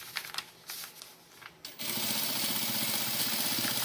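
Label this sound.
sewing machine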